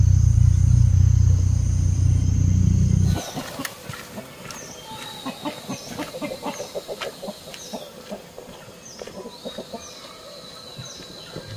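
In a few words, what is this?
birds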